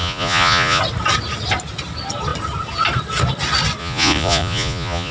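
Scissors snipping the denim cloth of a hen turkey's back protector: a few scattered sharp clicks, with rustling from the cloth and feathers being handled.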